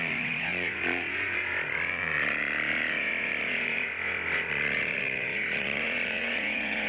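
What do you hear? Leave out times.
Dirt bike engines revving hard, the revs climbing and dropping again and again as riders work their bikes up a steep climb.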